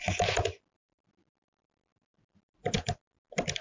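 Typing on a computer keyboard: a quick run of keystrokes, a pause of about two seconds, then a few more keystrokes near the end.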